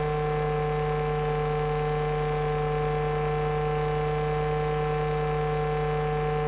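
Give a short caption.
Steady electrical mains hum and buzz on the sound feed: a low drone with higher buzzing tones above it, unchanging in pitch.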